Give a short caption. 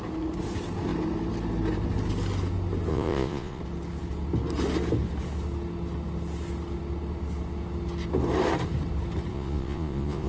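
Heavy equipment engines running steadily at idle, a wheel loader and a rear-loader garbage truck, with about eight short scrapes and knocks at irregular spacing as a trash bin and burnt debris are dragged and shoveled on the pavement.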